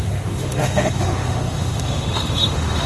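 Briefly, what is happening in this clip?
Steady rumble of road traffic, with faint voices nearby.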